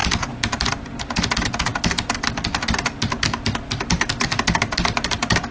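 A rapid, irregular run of sharp clicks, several a second, like fast typing on a keyboard, that cuts off suddenly near the end.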